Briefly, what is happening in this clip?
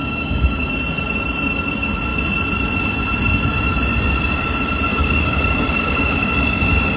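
Electric multiple-unit passenger train moving slowly along the platform.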